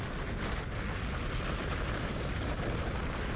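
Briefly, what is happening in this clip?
German Luge 115 wooden sled running down a snowy toboggan run at speed: a steady rushing of runners over snow mixed with wind buffeting the camera microphone, swelling slightly now and then.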